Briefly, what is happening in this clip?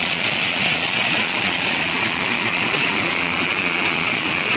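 Mountain waterfall heard close up.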